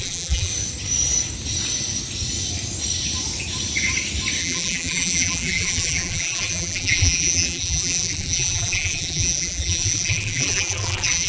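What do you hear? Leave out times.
Outdoor ambience of birds chirping and insects calling, a dense high-pitched chatter.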